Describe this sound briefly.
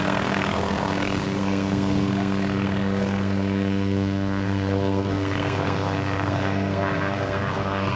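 Small helicopter lifting off and climbing away, its rotor and engine running loud and steady.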